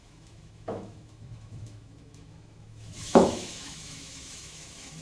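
A spoonful of semolina batter is dropped into a hot oiled cavity of an appe pan: a sharp knock of the spoon against the pan about three seconds in, then steady sizzling of the batter in the oil. A softer knock comes about half a second in.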